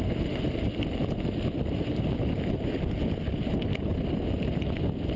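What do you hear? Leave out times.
Heavy wind buffeting on the microphone mixed with the rumble of a Specialized Epic Expert mountain bike's tyres on loose gravel and the bike's rattling over the stones.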